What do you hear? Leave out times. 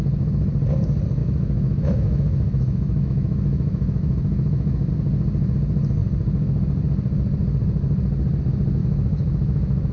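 Motorcycle engine idling steadily at a standstill.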